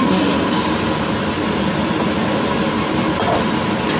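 Chili sambal sizzling and bubbling in oil in an aluminium wok as it reduces, close to done. A few sharp clicks come from a wooden spatula knocking the pan as it stirs.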